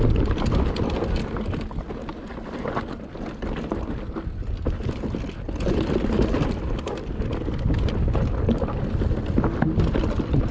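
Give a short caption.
Enduro motorcycle being ridden off-road, heard from an onboard camera.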